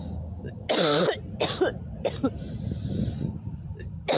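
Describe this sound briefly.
A woman crying.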